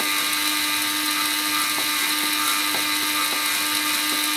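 LEGO Technic Powered Up motor running steadily with nobody touching the joystick, giving a constant hum and a high whine. The app's motor control has stuck on, a bug in the Android Powered Up app.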